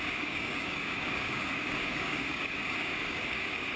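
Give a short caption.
Steady wind rush over the outside-mounted camera of a sailplane under aerotow.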